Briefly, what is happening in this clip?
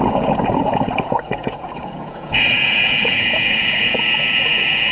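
Scuba diver breathing through a regulator underwater.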